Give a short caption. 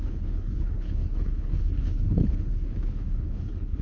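Wind rumbling steadily on a small handheld camera's microphone, a low, constant buffeting.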